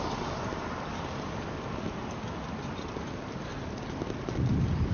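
Wind rumble on the microphone and road noise from a bicycle rolling along a city street, with louder low thumps near the end.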